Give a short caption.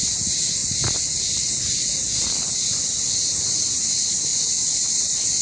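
Steady high-pitched drone of insects in the trees, unbroken throughout, with a few faint taps underneath.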